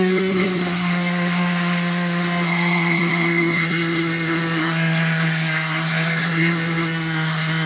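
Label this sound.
fire pump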